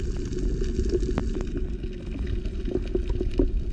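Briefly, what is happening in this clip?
Muffled underwater noise heard through a submerged camera: a steady low rush of moving water, with scattered faint clicks.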